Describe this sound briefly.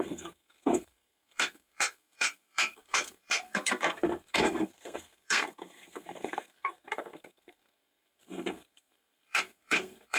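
MTech fixed-blade knife shaving curls down a wooden stick to make a feather stick.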